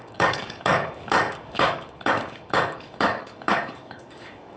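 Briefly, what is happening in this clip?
Mallet driving a chisel into limestone.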